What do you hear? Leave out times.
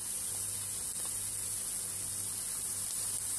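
Diced onions frying and sizzling in oil in a non-stick pan, with a spatula stirring the mixture and now and then knocking on the pan.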